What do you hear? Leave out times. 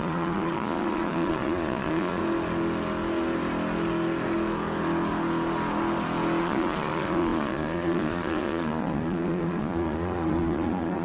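Boat engine running steadily under way: a constant loud drone.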